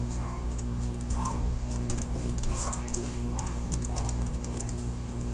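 Typing on a computer keyboard: faint, quick, irregular key clicks, over a steady low hum.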